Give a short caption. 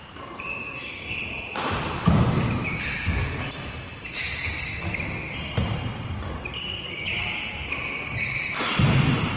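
Badminton play echoing in a sports hall: sneakers squeaking in short high chirps on the wooden court floor, with racket hits on the shuttlecock and thuds of footsteps.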